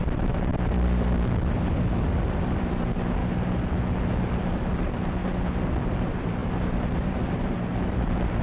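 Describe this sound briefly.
Loud, unchanging hiss with a constant low buzz underneath: the audio channel of an analog FPV video link recorded by the goggles' DVR, carrying static rather than any sound from the quad. It does not rise or fall with the flying.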